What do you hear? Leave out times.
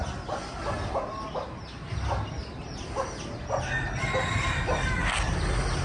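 Chickens clucking: short, irregular calls repeated throughout, with a single sharp click late on.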